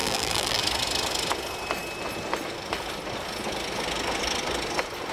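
Heritage train passenger carriages rolling past on the line, a steady running noise broken by sharp wheel clicks over the rail joints at irregular intervals.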